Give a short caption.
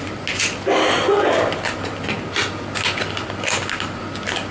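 Hands handling a phone and its boxed accessories.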